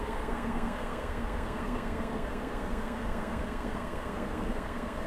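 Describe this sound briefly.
Interior running noise of a Sapporo Municipal Subway 9000-series rubber-tyred train cruising through the tunnel between stations. It is a loud, even rumble with several steady tones held in it, and it is steady throughout.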